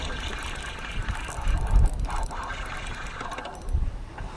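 Spinning reel being cranked against a hooked fish, with rumbling wind and handling noise on the microphone and heavier bumps about two and four seconds in.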